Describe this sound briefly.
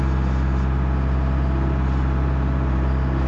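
Diesel engines of heavy earthmoving equipment running steadily while stone is spread.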